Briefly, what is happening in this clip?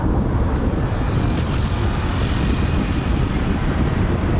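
Steady road noise of a car driving on a city road: tyre and engine noise from the moving vehicle, mixed with surrounding traffic.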